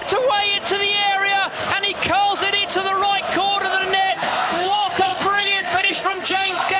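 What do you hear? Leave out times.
A man's voice shouting and yelling excitedly in quick, high-pitched bursts without clear words, over crowd noise from the stadium.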